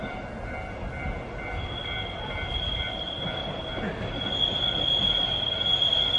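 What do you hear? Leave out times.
Steel wheels of a Hankai Tramway Mo 601-class tram squealing as it rounds a sharp curve, a high steady squeal that grows louder as the tram approaches, over a low rumble of the running car.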